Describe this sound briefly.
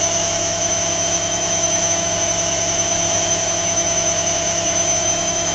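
Electrolux EW 855F washing machine in an interim spin, the drum and motor running at a steady speed: a faint, even hum with a steady high whine.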